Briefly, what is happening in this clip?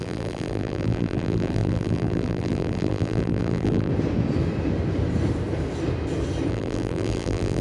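Double-stack container well cars of a freight train rolling past at close range: a steady rumble and clatter of steel wheels on the rails, with brief faint wheel squeals now and then.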